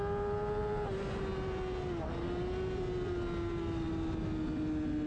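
Motorcycle engine running at high revs, a steady high-pitched tone that slowly falls in pitch, with a short step down about a second in and a brief dip and recovery about two seconds in.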